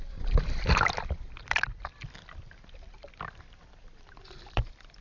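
Lake water splashing and sloshing around a gloved hand releasing a bluegill at the surface, with a few sharp knocks and splashes. Later the sound turns quieter and muffled, with scattered clicks, as the microphone goes under the water.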